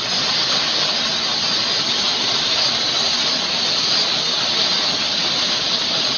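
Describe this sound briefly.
Steady summer rain falling on forest leaves and a wooden boardwalk: a continuous even hiss with a strong high-pitched band, unchanging throughout.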